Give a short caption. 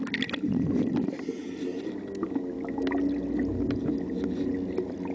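Boat motor droning, heard through the water, with scattered clicks and knocks.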